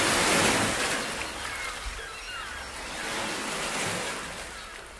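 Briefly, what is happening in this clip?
Small waves washing up onto a sandy beach: a steady rush of surf that swells a few times and grows gradually softer.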